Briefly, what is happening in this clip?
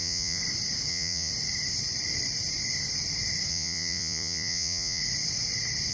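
Crickets and other night insects trilling in a steady, fast-pulsing chorus.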